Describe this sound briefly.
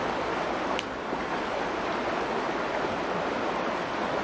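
Fast-flowing mountain stream rushing steadily, with a few sharp snaps from a wood campfire.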